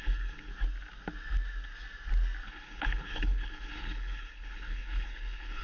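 Ski-Doo snowmobile being rolled over by hand in soft snow: shuffling, thumps and a few sharp knocks near the middle, over heavy wind and handling rumble on a helmet-mounted camera's microphone.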